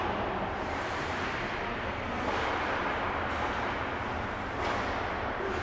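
Ice hockey play: a steady hiss of skate blades scraping the ice, with a few sharp clacks of sticks striking the puck.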